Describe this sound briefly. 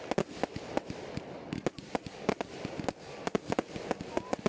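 Firework batteries firing with aerial bursts exploding overhead.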